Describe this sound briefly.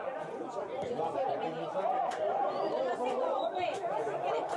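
Indistinct chatter of several voices talking over one another, continuous throughout.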